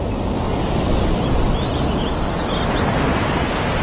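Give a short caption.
Wind buffeting a small camera's microphone, rising and falling in gusts, with birds chirping now and then.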